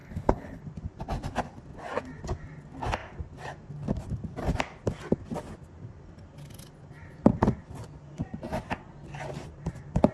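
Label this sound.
tap water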